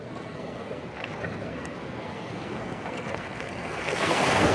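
Small waves lapping and washing in shallow sea water at the shoreline, swelling to a louder wash of a wave near the end.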